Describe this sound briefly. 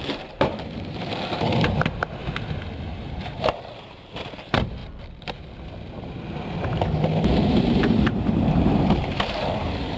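Skateboard wheels rolling over a concrete skatepark with a steady rumble, broken by many sharp clacks of the board popping and landing tricks.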